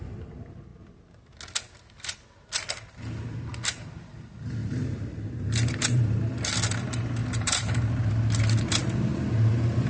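Fisher-Price Imaginext toy rescue helicopter: a few sharp plastic clicks, then from about four and a half seconds its main and tail rotors spin with a steady low whirring, with more clicks on top.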